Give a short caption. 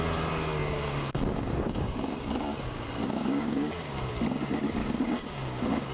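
2016 KTM 250SX two-stroke single-cylinder dirt bike engine under way, its pitch repeatedly climbing as the throttle is opened and dropping back off it.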